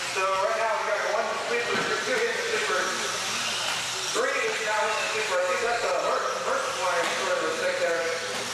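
Electric 2WD RC buggies with 17.5-turn brushless motors racing on an indoor dirt track: a steady hissing whine of motors and tyres under a voice talking almost without pause.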